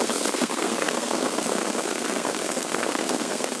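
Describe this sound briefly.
Heavy monsoon rain heard from under an umbrella.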